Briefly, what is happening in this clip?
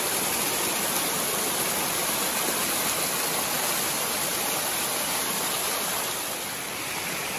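Mountain stream rushing and splashing over boulders in small cascades, a loud, steady rush of water. Its level and tone change abruptly a few times.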